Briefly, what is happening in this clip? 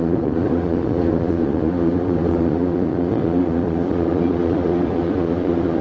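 Steady low drone of a jet airliner cabin in flight: engine and rushing-air noise heard from a window seat over the wing.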